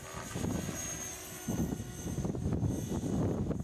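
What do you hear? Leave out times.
Strong wind buffeting the microphone in rumbling gusts, over the steady high whine of a CopterX 500 electric RC helicopter's motor and rotor.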